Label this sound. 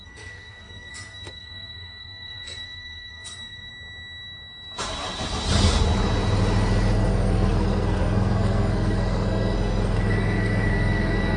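truck engine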